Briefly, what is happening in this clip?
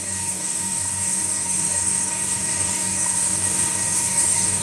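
Steady hum of an automatic flat-wire ring making and butt welding machine running.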